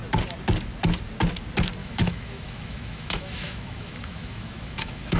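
Cleaver chopping on a wooden cutting board, scoring a whole fish: a quick run of sharp knocks, about three a second, then one lone knock and a short pause before another quick run near the end.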